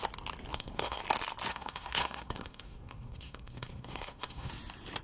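Thin plastic mailing packet crinkling and rustling in the hands as it is opened and sheets of nail stickers are slid out, with dense, irregular crackles.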